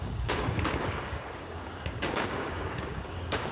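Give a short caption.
Aerial fireworks shells bursting overhead.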